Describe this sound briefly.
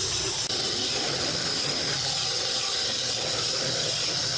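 Handheld electric stone cutter running and cutting wet through a black granite slab, a steady grinding hiss.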